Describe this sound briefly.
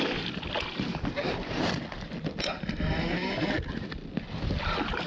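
Water lapping and sloshing against a plastic fishing kayak's hull, with scattered sharp knocks and clicks of gear being handled on board.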